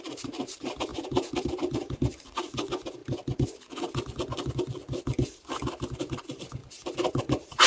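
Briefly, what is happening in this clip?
Ballpoint pen writing on graph paper.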